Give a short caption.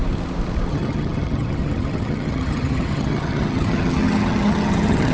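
Ducati motorcycle engine running under way, heard from the bike with wind noise rushing over the microphone.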